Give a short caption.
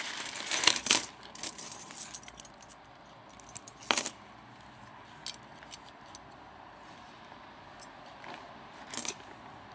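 Metal hiking clips (carabiners) clinking and clicking as they are handled.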